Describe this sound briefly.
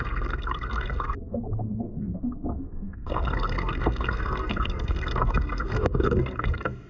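Rushing stream water and churning bubbles heard underwater, where a current pours into a pool. The rush drops and jumps abruptly several times.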